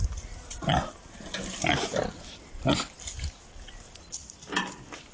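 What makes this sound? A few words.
pig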